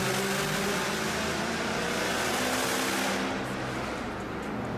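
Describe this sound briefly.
Car engines accelerating hard through a road tunnel, the exhaust echoing off the walls, in two long full-throttle pulls.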